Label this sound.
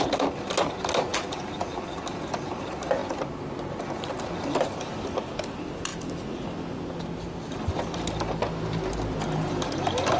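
sewing machine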